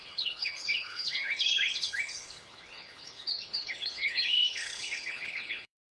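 A chorus of small birds chirping and singing, with many quick overlapping chirps and trills, cutting off suddenly just before the end.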